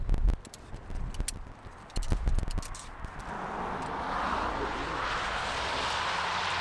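Sharp clicks and knocks of shock-corded tent pole sections being folded and handled. From about three seconds in, a steady rushing noise of road traffic builds and holds.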